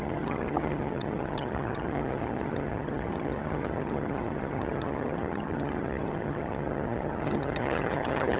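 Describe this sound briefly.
Steady rushing of flowing river water, with a few sharp clicks.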